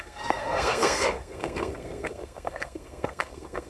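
Close-miked chewing of a hand-fed mouthful of rice and curry, with wet mouth smacks and clicks, loudest for a moment about a second in.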